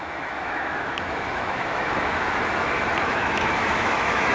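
Jet engines of a Boeing 757-200 on final approach with gear down: a steady rushing noise with a faint whine, growing louder as the airliner comes closer.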